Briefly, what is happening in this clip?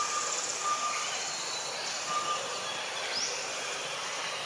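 Outdoor daytime ambience.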